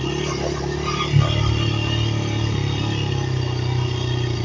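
Dirt bike engine running steadily at low speed while the bike rides over grass, with a brief knock about one and a half seconds in.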